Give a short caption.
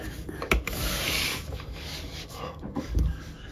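Hands handling a hard plastic cup and setting it onto a plastic display turntable: several soft knocks.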